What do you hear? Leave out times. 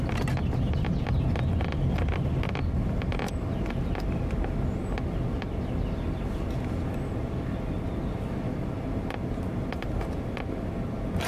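Car driving slowly along a town street, heard from inside the cabin: a steady low engine and road rumble.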